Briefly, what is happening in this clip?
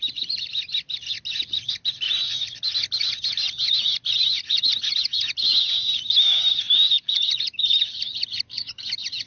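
Kingfisher nestlings calling in a rapid, continuous high chitter of begging calls.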